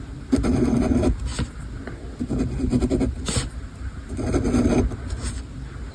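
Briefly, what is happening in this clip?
Kakimori brass dip nib scratching faintly across paper in a series of short strokes as lines are drawn, with a few light clicks between strokes.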